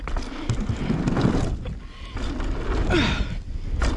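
Mountain bike rolling down a dirt trail: tyre rumble and rattling, with wind buffeting the microphone.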